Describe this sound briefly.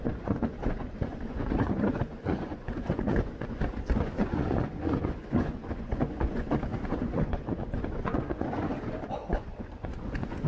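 Forbidden Dreadnought mountain bike descending a rough trail, heard from a chest-mounted action camera: tyres running over rough ground, with dense rattles and knocks from the bike throughout.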